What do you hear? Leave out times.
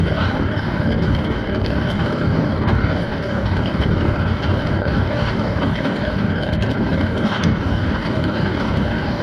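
Small fishing boat's engine idling steadily, with a few faint clicks from hooks and line being handled on the gunwale.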